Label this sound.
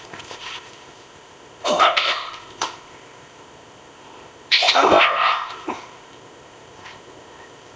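dog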